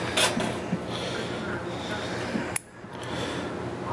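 A light being switched off: one sharp switch click near the end, after which the steady background noise briefly drops away, with a short handling rustle about half a second in.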